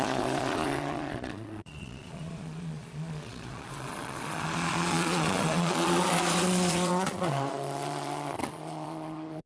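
Rally cars at full throttle on a gravel stage: a Mitsubishi Lancer Evolution's turbocharged engine runs hard and cuts off about one and a half seconds in. Then a Subaru Impreza WRX STI's flat-four approaches with its engine note climbing, breaks sharply near the end as it lifts or changes gear, and drops in pitch as it goes past.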